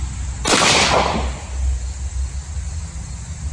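A single rifle shot from a Marlin 1894 lever-action rifle chambered in .45 Colt, about half a second in, trailing off in a short echo.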